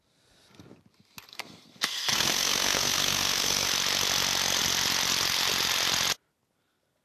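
DeWalt cordless impact gun running for about four seconds, driving a bolt home with a fast, even rattle; it starts abruptly about two seconds in and cuts off suddenly. Before it, a few faint clicks of bolts being threaded by hand.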